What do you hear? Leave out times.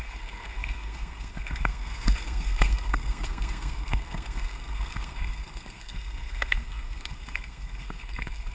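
Mountain bike riding down a rough dirt and rock singletrack: a steady low wind rumble on the microphone with a continuous rattle and clatter of the bike over the uneven ground.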